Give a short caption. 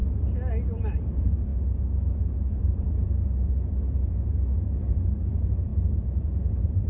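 Steady low road and engine rumble heard inside a car cruising at motorway speed.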